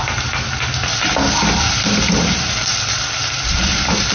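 Sliced onions sizzling in oil in a non-stick frying pan, stirred with a wooden spatula that scrapes and taps against the pan. Ginger and garlic paste is spooned in and stirred through the onions.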